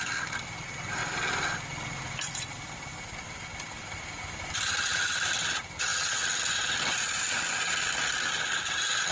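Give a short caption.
Wood lathe running while a hand-held turning chisel cuts a spinning wooden blank, giving a steady scraping with a high ringing tone over the motor.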